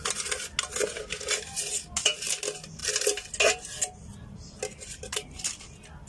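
Wooden chopstick scraping and knocking against the inside of a cut-open tin can, a quick irregular run of clicks and scrapes on the metal as folded banknotes are prised out.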